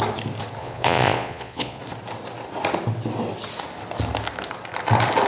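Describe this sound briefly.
Hands tearing open a cardboard shipping box.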